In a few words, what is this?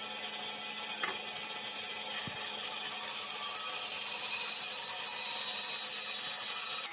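rooster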